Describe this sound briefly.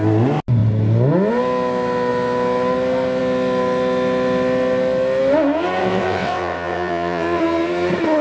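Racing car engine revved hard.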